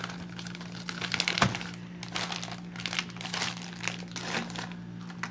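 Plastic bag crinkling and crackling as it is handled, in a run of quick irregular crackles, over a steady low hum.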